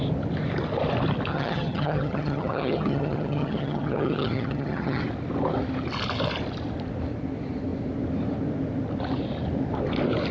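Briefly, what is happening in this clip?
Water sloshing and splashing close by, with irregular knocks and rustles of fishing gear being handled, over a steady low rumble.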